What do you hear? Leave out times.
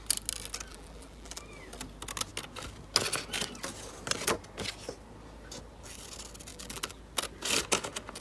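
Small scissors snipping through thin printed card, a quick, irregular run of cuts.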